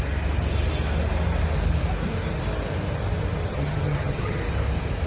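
Nilgiri Mountain Railway X class steam rack locomotive moving away into the distance: a steady low rumble without distinct exhaust beats.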